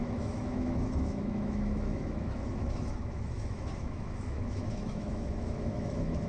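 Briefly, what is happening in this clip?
Edinburgh tram (CAF Urbos 3) pulling away from a stop and running along the line, heard from inside the car: a steady low rumble of wheels on rail, a motor hum that shifts in pitch, and occasional clicks.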